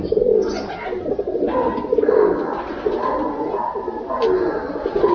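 Birds cooing: a steady run of low, overlapping calls from several birds.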